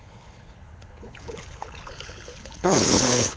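Largemouth bass being landed from the pond onto the grassy bank: faint water and rustling sounds over a low wind rumble on the microphone. A short loud burst of noise comes about two and a half seconds in.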